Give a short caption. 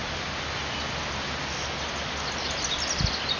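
Steady rush of a river under songbirds singing in short, high-pitched bouts of chirping phrases.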